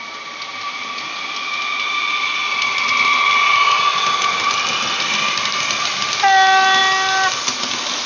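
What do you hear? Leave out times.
Sound decoder of a Brawa Twindexx double-deck electric multiple unit model playing a steady electric traction whine as the train runs, alongside the faint clatter of the model on its track.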